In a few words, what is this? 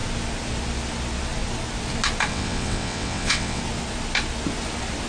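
ghost box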